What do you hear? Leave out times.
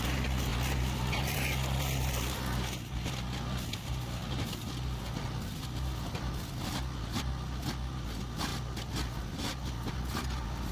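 38-horsepower tractor engine running steadily under load while it drives a front-mounted hydraulic brush cutter through low brush, with faint scattered ticks.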